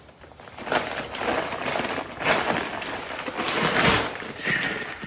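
Large 50 lb bag of poultry feed crinkling and rustling loudly as it is dragged from a car's cargo area and heaved up onto a shoulder, with many short crackles.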